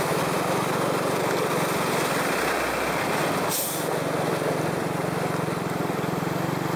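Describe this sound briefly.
Car driving slowly through floodwater, heard from inside the car: a steady engine hum under the continuous swish and splash of water churned up by the tyres.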